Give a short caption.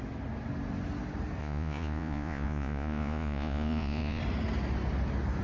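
City buses pulling through a junction one after another, their engines running with a heavy low rumble as they pass, over general street traffic. A few short sharp clicks or knocks are heard along the way.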